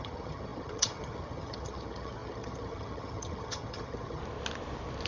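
Fingers peeling a steamed tiger prawn: a few sparse, crisp clicks of the shell cracking and pulling apart, the sharpest about a second in, over a faint steady hum.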